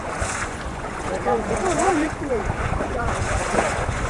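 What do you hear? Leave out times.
Wind buffeting the microphone beside open water.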